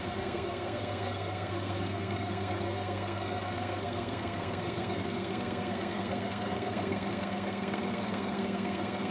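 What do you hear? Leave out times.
Small metal lathe taking an interrupted cut: a carbide insert cutting the flat sides of a block held sideways in the chuck, so the tool strikes the work each revolution and gives a steady, rapid knocking over the motor's hum.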